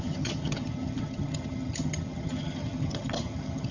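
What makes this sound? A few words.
Lego pieces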